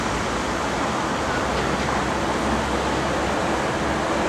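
Steady, loud rushing background noise, with two short sharp sounds near the end.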